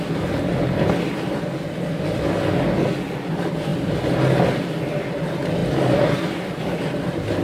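Wooden spirograph drawing machine running as its discs and linkage arm turn to move the pen. A steady mechanical hum that swells and fades every second or two.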